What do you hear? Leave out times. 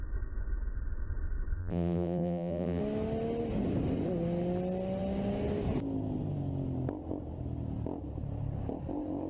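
Motorcycle engines accelerating through the gears, the pitch climbing in each gear and dropping at each shift, over several short cuts. One stretch sounds dull and muffled.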